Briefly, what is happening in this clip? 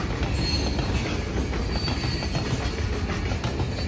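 Freight train cars rolling past on jointed track, a steady low rumble with wheel clatter and brief high-pitched wheel squeals.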